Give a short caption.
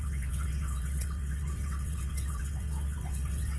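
Sparse small clicks and ticks of a lock pick working the pins of a Hercules 800 solid brass pin-tumbler padlock.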